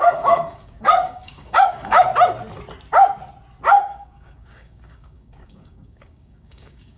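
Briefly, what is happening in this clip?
Shetland sheepdog barking.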